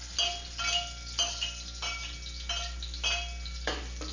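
Metal ladle clinking about seven times against a small plate and the wok as chopped onion is scraped into hot oil and stirred, each strike ringing briefly, over a light sizzle of the onion and garlic frying. A steady low hum runs underneath.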